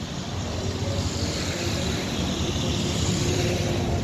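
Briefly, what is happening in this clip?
Motor vehicle traffic running steadily: a low rumble with engine tones that drift up and down.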